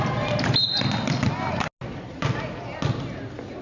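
Gym crowd shouting during play, with a short referee's whistle about a second in. After a brief cut, a basketball bounces on the hardwood floor a couple of times over crowd chatter as the free-throw shooter gets ready.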